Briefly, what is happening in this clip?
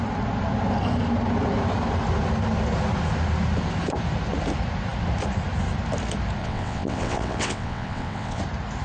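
Scraping and handling noise from cleaning out a chicken coop by hand, with scattered sharp knocks.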